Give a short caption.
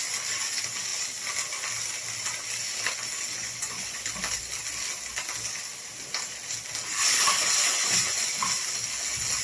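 Garlic and tomato sizzling as they fry in butter in a nonstick frying pan over a low gas flame. A wooden spatula stirs them, with light scrapes and taps.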